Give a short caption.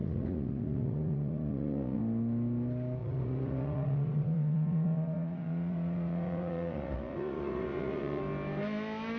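Honda K20/K24 inline-four in a stripped Acura Integra, heard from inside the cabin, pulling hard.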